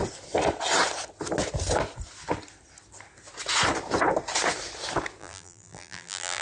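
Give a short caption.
Magazine pages being turned and the magazines handled, heard as irregular papery rustles and swishes in bursts.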